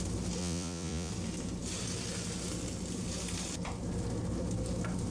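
Butter-brushed hamburger buns sizzling faintly as they toast cut side down in a frying pan, with two light clicks near the end.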